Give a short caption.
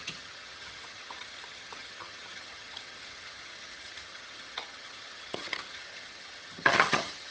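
Chopped onions sizzling in oil in a stainless steel pot with a steady hiss.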